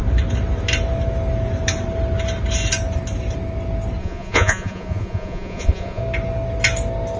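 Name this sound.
bolts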